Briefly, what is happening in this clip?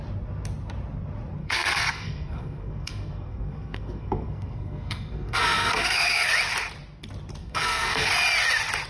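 Runsun RT528 cordless rebar tying tool tying one wire tie after another.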